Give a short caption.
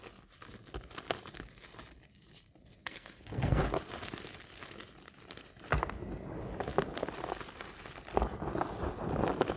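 Reformed gym chalk broken and crushed between the palms.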